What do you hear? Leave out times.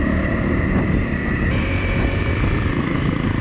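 Motorcycle engine running steadily at low speed, heard on board while riding, with a steady high whine over the low engine rumble.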